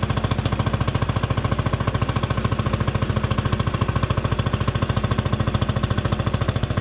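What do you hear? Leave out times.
Lanz Bulldog tractor's single-cylinder two-stroke engine running steadily under load while pulling a two-furrow plough.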